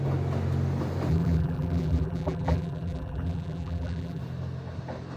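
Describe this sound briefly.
Diesel train running past, its wheels clicking over the rail joints over a steady engine hum.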